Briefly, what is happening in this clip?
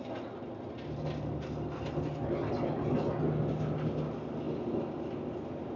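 Semi truck's diesel engine and road noise heard from inside the cab while cruising at highway speed.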